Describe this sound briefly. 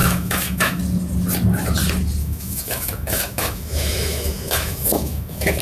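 A deck of tarot cards being shuffled by hand, overhand, giving a run of soft, irregular card slaps and rustles.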